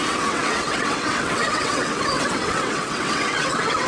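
Pencil scratching on paper in quick sketching strokes, over the low murmur of a shop.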